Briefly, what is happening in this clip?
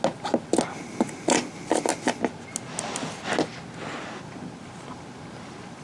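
Scissors snipping through plastic shrink-wrap on a DVD case while hands crinkle and peel it: an irregular run of sharp crackles and clicks with short rustles between.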